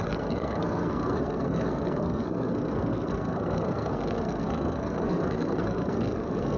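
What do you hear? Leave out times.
Bicycle riding on a city street, heard from a bike-mounted camera: steady tyre and road noise with scattered rattles and clicks from the bike and the camera mount.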